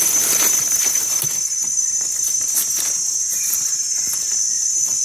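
Steady high-pitched insect chorus, with faint rustling and two sharp clicks, one about a second in and one near the end.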